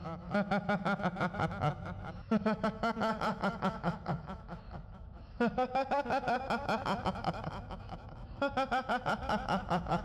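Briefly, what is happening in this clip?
Rapid 'hihihi' laughter of a kuntilanak, the female ghost of Indonesian folklore, as a voice effect.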